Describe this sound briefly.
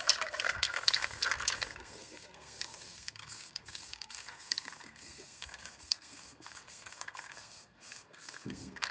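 Intermittent clatter and scraping from hand work on a metal machine.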